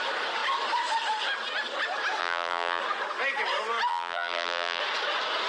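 Studio audience laughing steadily at a sitcom punchline, many voices together.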